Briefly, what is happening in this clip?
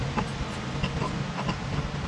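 Scattered light metallic clicks and taps as a camshaft is worked loose and lifted out of a Sea-Doo Rotax engine's cylinder head, over a low steady hum.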